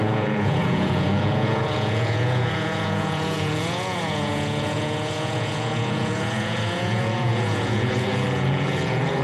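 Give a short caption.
Several modified front-wheel-drive race car engines running hard at once on a dirt track. Their overlapping pitches keep rising and falling as the cars accelerate and lift.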